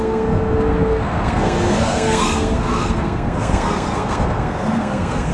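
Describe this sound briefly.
A 5-inch FPV freestyle quadcopter's brushless motors and propellers (T-Motor Velox 2207 1750kv on 6S with HQProp Ethix S4 props) whining in flight. The steady whine swoops up and down in pitch several times as the throttle is punched and eased, over a constant low rush of wind.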